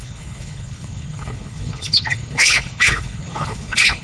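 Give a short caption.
Young macaques squealing.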